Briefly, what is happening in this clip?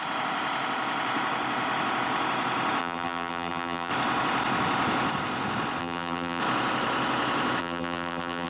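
Diesel engines of parked fire apparatus idling, a loud, steady drone.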